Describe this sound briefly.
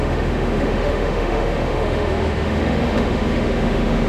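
Tractor engine idling with a steady low rumble.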